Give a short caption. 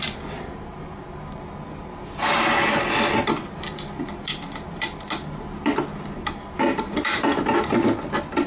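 Hands handling a boxed model airliner and its plastic and cardboard packaging.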